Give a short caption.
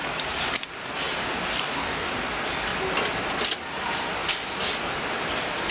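Clicks, knocks and sliding of metal and plastic parts as the slitting-blade module is pulled out of an electric business card cutter and handled, over a steady background hum.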